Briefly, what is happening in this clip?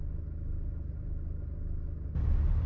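Vehicle cabin noise: a steady low engine hum.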